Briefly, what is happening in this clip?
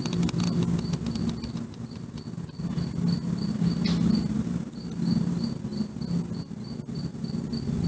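Insect chirping.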